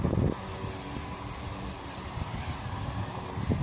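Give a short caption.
Blade 150S micro RC helicopter in flight, its rotors and motor making a faint, steady whine.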